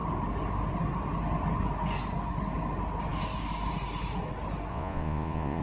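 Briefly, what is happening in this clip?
Steady hum and rumble of an automated pouch-cell battery module assembly line, with a constant mid-pitched tone and about four short hissing bursts spread through.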